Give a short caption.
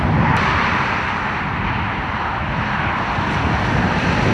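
Jet engines of an Airbus airliner running, heard at a distance.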